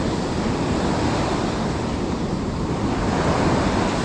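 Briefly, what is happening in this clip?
Ocean surf breaking and washing up a sandy beach, a continuous rush that swells each time a wave breaks.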